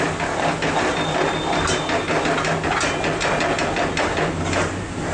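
Metal ladle scraping and clinking against a steel kadhai as ground onion, garlic and coconut masala paste is stirred and sautéed, with the paste sizzling in the hot oil. The scrapes and clinks come irregularly, several a second.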